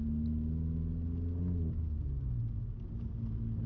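Car engine and road drone heard inside a Vauxhall Corsa's cabin, with the engine note dropping about one and a half seconds in as the car slows for a turn.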